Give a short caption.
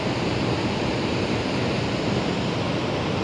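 Steady rush of turbulent river water in the tailwater below a dam with its generators releasing.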